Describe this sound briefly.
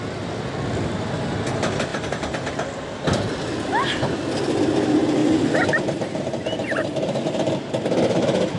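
Kiddie roller coaster running.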